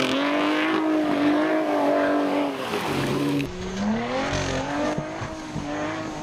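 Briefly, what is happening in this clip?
A motor vehicle engine revving up and holding at high revs.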